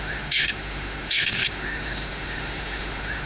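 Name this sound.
partridge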